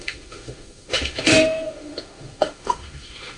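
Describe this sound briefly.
Water poured from a stainless steel stovetop kettle into a ceramic mug.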